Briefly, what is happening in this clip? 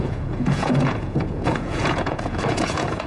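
Brown paper bag crinkling and rustling in quick, irregular bursts as a sheet of drawing paper is handled and pulled out of it.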